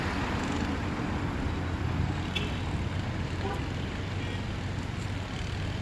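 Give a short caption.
Street traffic.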